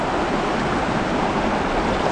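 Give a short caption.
Mountain stream rushing, a steady wash of water noise.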